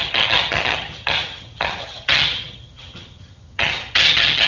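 Chalk tapping and scratching on a blackboard as a formula is written: a run of sharp, uneven taps a few times a second, with a pause of about a second just past the middle.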